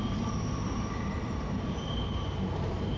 Bernina Express entlang Lago die Poschiavo
Bernina Express von St. Moritz bis Tirano It. Rhätische Bahn, Weltkulturerbe